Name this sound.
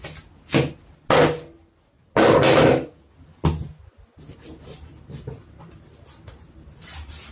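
paper handling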